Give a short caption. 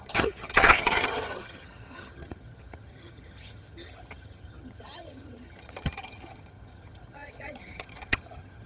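Stunt scooter on asphalt: wheels rolling with sharp clicks as it comes down.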